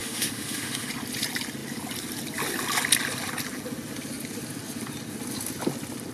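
Steady low motor drone, with water splashing briefly near the start and about two and a half seconds in, and a single sharp knock about five and a half seconds in.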